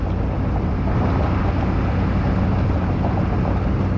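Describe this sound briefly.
Steady drone of a Duramax diesel pickup driving, heard from inside the cab. After a sudden cut, the engine of a Nodwell 119 tracked snow cat is started, revs up a couple of times, and settles into an idle.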